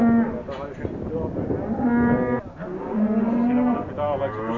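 Several Holstein dairy cows mooing repeatedly, their calls sometimes overlapping.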